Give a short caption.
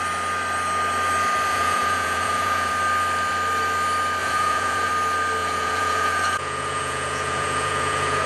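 Cat tracked machine running steadily at working revs.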